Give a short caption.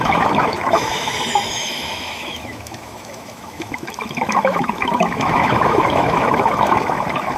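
Scuba diver breathing through a regulator underwater.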